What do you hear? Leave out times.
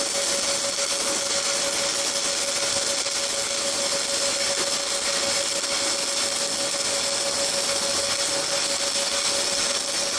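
Stick welding with 3/32-inch 6010 rod (Lincoln Fleetweld 5P) at 70 amps on a Lincoln Square Wave TIG 205.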